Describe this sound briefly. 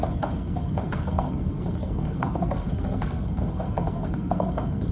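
Typing on a keyboard: irregular, uneven keystrokes with short pauses, over a steady low background hum.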